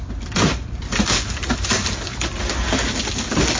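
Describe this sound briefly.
Cardboard wrapping and brown packing tape being cut and pulled apart by hand: irregular crackling, scraping and tearing with sharp ticks throughout.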